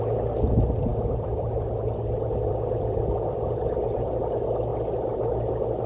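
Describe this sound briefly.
Air bubbling up through water from a homemade PVC pipe diffuser fed by a small air pump: a steady bubbling and gurgling with a low hum underneath.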